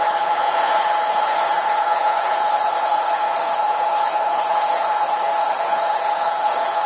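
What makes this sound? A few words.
hair dryer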